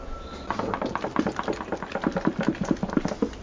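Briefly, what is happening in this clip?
Two glass tumblers knocked down onto a wooden tabletop.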